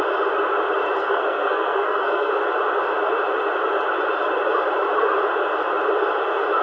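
Steady FM static hiss from a CB transceiver's speaker on the 27 MHz band: open-squelch receiver noise with no voice on the channel.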